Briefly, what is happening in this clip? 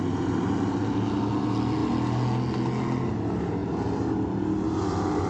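Several dirt-track stock car engines racing together, their notes overlapping and rising and falling as the cars accelerate down the straights and ease off into the turns.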